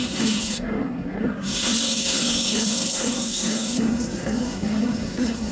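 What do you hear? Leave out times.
Lathe running with a steady hum and an even, repeating pulse while abrasive paper is pressed to a spinning brass-rimmed disc, giving a loud hiss in two stretches.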